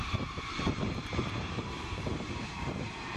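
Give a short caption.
Ilyushin Il-76's four jet engines whining as the freighter lands and rolls out on an unpaved grass strip.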